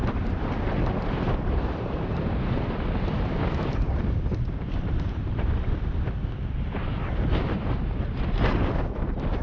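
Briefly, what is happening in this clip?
Wind rushing over the microphone of a moving bicycle's action camera, a continuous low rumble with many short gusts and knocks.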